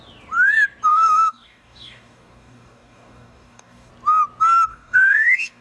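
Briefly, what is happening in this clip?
Double yellow-headed amazon parrot whistling short phrases of one to three clear notes, some gliding upward in pitch.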